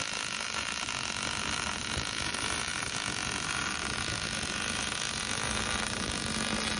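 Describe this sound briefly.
Robotic arc welding torch running a continuous arc along a steel beam seam: a steady, unbroken hiss with faint constant tones underneath.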